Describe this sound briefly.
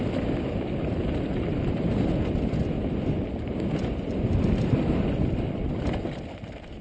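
Downhill mountain bike riding fast over a loose gravel and rock trail: tyres grinding over the stones with heavy wind rush on the camera's microphone, all low and continuous.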